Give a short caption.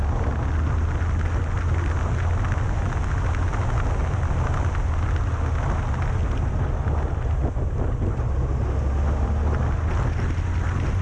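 Wind rushing over the microphone of a motorcycle-mounted camera at riding speed, over the steady low drone of the Yamaha FJR1300's inline-four engine, whose pitch shifts slightly as the revs change.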